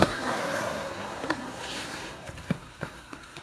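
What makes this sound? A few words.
skateboard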